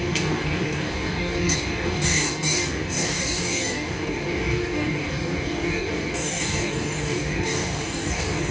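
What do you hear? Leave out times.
A diesel-hauled freight train passing. The engine rumble grows steadily louder.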